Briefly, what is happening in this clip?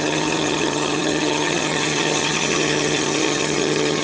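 Haas TM-2 CNC mill running.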